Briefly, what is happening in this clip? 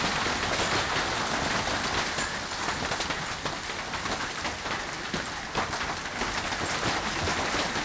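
Heavy hailstorm.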